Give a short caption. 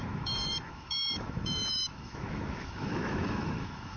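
Wind buffeting the microphone in gusts, with a paragliding variometer beeping.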